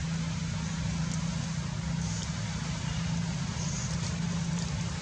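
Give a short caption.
A steady low mechanical hum and rumble, with a few faint short high chirps over it.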